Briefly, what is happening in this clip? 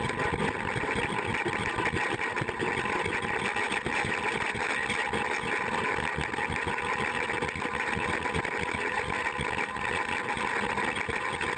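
Loud, steady rush of wind buffeting a camera mounted on a flying-fox zipline trolley, with the trolley's running gear rumbling along the cable as the riders travel at speed.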